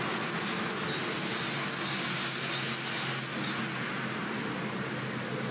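A small bird calling a short, high note over and over, about twice a second, over a steady hiss of road traffic; near the end a thin, steady high tone takes over from the chirps.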